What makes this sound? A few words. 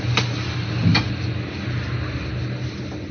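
handling noise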